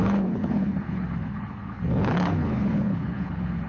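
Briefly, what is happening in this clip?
Mercedes-Benz SLS 63 AMG's 6.2-litre V8 through a MEC Design aftermarket exhaust, revved while stationary.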